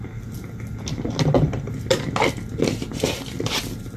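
Irregular rustling, crinkling and light clicks from hands working oil into the feet and handling the products.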